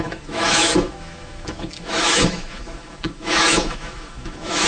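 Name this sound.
sandpaper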